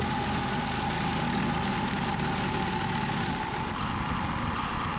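Small engine of an old Kyoritsu hammer knife mower running steadily at one pitch while mulching bamboo canes. The mower is driven in a wheelie to keep the load on the aged engine low.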